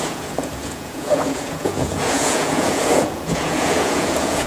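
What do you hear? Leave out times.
Fabric rustling and rubbing in repeated swells as hands shift and smooth a jacket and its lining flat.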